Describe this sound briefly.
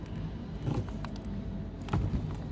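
Clicks and knocks of a socket and extension being fitted onto a spark plug.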